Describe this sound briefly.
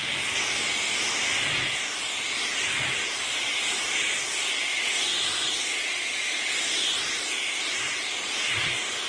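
A few light crackles of plastic protective film being peeled off a windshield.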